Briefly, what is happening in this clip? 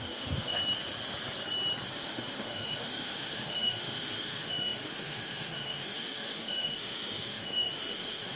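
Chorus of cicadas (tonggeret).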